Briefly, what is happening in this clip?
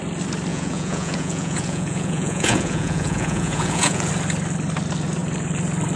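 Yamaha 40 outboard motor idling steadily as the inflatable boat creeps along.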